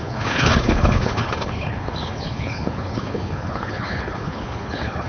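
Small birds chirping faintly now and then, with a brief scuffing noise lasting about a second near the start.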